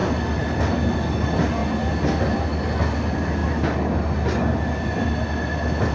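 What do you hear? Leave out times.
Coaches of the Vikramshila Express passenger train rolling past along the platform as it departs: a steady rumble of wheels on rail with a thin, continuous high whine.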